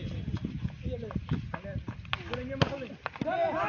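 A volleyball being struck by players' hands: a few sharp slaps, the loudest two a little past the middle, among players' shouts.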